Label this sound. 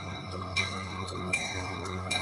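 train horn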